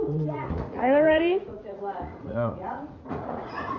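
Indistinct chatter of adults and children in a kitchen, with a higher child's voice loudest about a second in and a couple of light knocks near the end.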